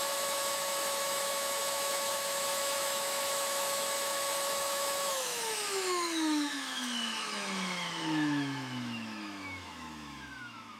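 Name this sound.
shop vacuum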